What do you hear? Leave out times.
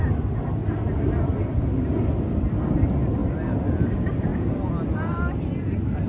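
Outdoor street ambience: a steady low rumble with faint voices in the background.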